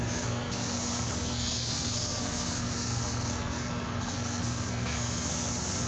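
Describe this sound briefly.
Steady background hiss over a constant low hum, with no distinct events.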